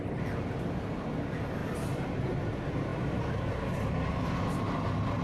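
An R143 subway car pulling out of the station and gathering speed, heard from inside the car: its running noise grows steadily louder, with a few faint high clicks.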